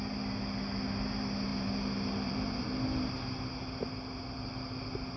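Serta adjustable bed base's electric motors humming steadily as the head and foot sections lift; the hum shifts in pitch about two and a half seconds in.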